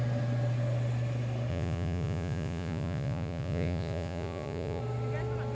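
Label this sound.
motorboat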